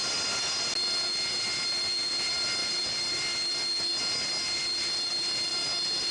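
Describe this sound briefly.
AV-8B Harrier's Rolls-Royce Pegasus turbofan running steadily at close range, a loud rushing noise with a high-pitched whine of several steady tones.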